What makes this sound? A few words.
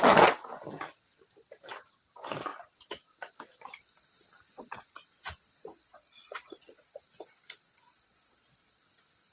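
insects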